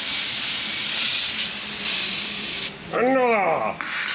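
Aerosol cleaner spraying onto a brake rotor: a loud hiss that swells in several bursts, ending about three seconds in. A man's voice then gives a short sliding 'whoo' that rises and falls in pitch, followed by a sharp click.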